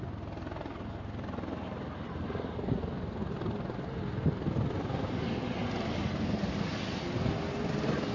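Strong wind blowing over a phone's microphone: a continuous rumbling rush that slowly grows louder.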